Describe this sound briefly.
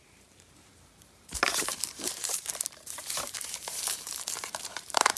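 Packaging being handled while a label maker is unboxed: a cardboard box opened and paper and plastic wrapping crinkled, rustled and torn in short, irregular bursts.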